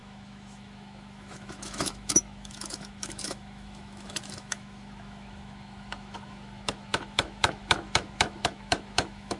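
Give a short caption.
Hand tools clicking and tapping on the plastic housing of an electric chainsaw sharpener as its screws are worked loose: scattered single clicks.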